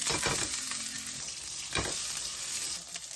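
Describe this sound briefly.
Green onions and pancake batter sizzling in hot oil in a frying pan while a green-onion pancake (pajeon) fries, with a few sharp clacks of a metal spatula against the pan.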